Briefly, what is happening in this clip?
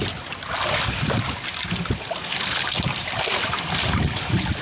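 Wind buffeting the microphone over water splashing and the wet rustle of a fishing net being hauled by hand over the side of a small outrigger boat, with irregular splashes throughout.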